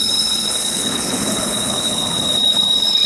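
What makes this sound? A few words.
train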